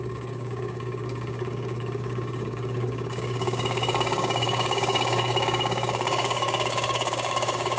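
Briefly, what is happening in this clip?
A 1950s Delta Rockwell Homecraft scroll saw starts suddenly and runs steadily, its reciprocating blade cutting through an aluminium plate.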